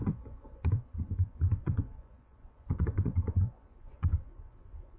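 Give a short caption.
Typing on a computer keyboard: rapid runs of keystroke clicks in bursts, broken by short pauses.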